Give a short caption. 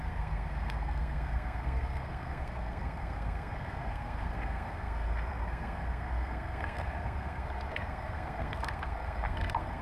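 Steady outdoor background noise with a low rumble of wind on the microphone.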